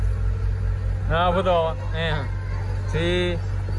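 Men's voices in a few short utterances over a steady low rumble, like a nearby engine running.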